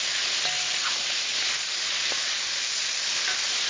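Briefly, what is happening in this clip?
Sliced beef sizzling steadily in a hot cast-iron wok as it is stirred with a wooden spoon.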